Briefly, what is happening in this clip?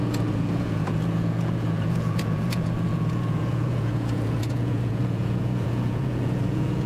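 Off-road vehicle's engine running steadily at low trail speed, a constant low drone.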